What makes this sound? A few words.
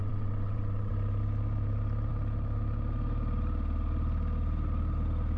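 boat motor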